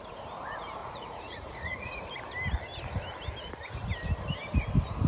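Songbirds chirping and singing in many short, quick notes over a steady high insect drone. From about halfway in, low irregular bumps and rumble on the microphone grow louder.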